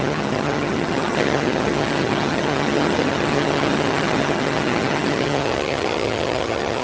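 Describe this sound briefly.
Ocean surf: waves breaking and washing over one another in a steady rush, swelling a little and easing.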